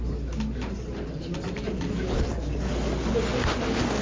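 Indoor room ambience with a steady low hum and faint murmuring voices, and two light knocks, one around the middle and one near the end.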